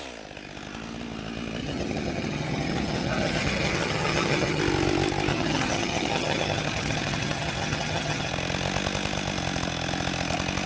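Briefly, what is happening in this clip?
Husqvarna 562 XP chainsaw cutting into a tree trunk at high revs, its pitch dipping now and then as the chain bites under load.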